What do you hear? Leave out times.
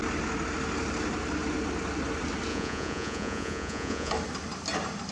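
Dump truck's diesel engine running steadily.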